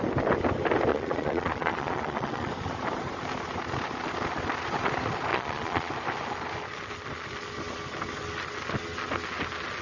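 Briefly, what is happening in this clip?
75-horsepower outboard motor driving a fibreglass speedboat at a steady speed, with wind buffeting the microphone.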